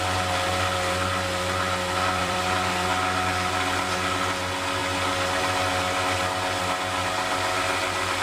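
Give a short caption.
A 1x30 belt sander running steadily, a constant motor hum under the hiss of the abrasive belt, as a steel knife blade is pressed against the belt's edge over the platen to grind a random rock pattern into the blade.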